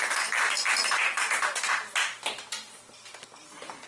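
Small audience clapping, dense at first, then thinning and dying away about two and a half seconds in, leaving only a few scattered claps.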